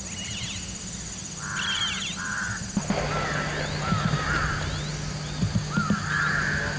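Wild outdoor ambience: harsh bird calls, cawing among them, come and go over a steady high-pitched insect drone. A few short sharp knocks fall around the middle.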